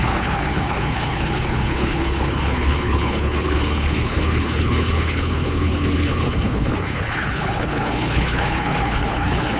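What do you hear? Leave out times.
Honda GX270 single-cylinder four-stroke kart engine running at racing speed, its pitch rising as it accelerates and falling as it slows for corners, over and over.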